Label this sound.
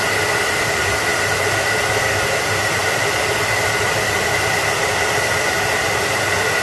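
small motor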